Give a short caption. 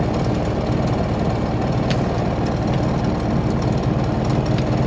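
Fishing boat's engine running steadily.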